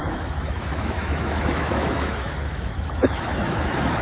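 Surf washing onto the beach, with a steady low rumble of wind on the microphone. One short, sharp click a little over three seconds in.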